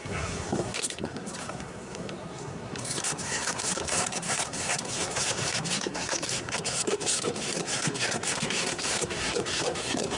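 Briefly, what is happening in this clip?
Scissors cutting a craft-paper template: a long run of sharp snips with paper rustling.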